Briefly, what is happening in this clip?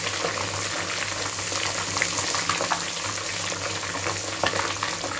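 Semolina-coated pomfret pieces deep-frying in a kadai of hot oil: a steady, dense sizzle with many small crackles and pops.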